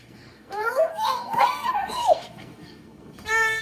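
A young child's high-pitched vocalizing: squealing babble that bends up and down in pitch for under two seconds, then a short held note near the end.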